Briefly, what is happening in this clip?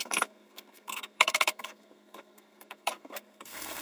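Kitchen knife cutting wakegi (Japanese scallions) on a plastic cutting board.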